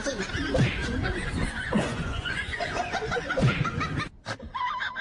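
People laughing and snickering in quick repeated bursts. The laughter cuts off sharply about four seconds in, and a brief, different pitched sound follows near the end.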